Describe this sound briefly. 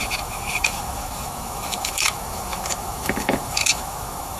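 A few faint, sharp clicks and light taps of a grip panel being worked off a pistol frame.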